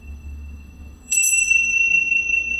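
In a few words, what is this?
tingsha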